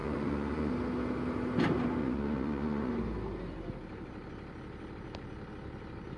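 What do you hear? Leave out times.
Komatsu hydraulic excavator's diesel engine running with a steady hum.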